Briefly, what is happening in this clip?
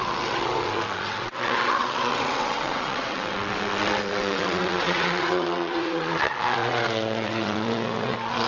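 Track cars passing one after another at speed, their engines revving up with rising notes and gear shifts.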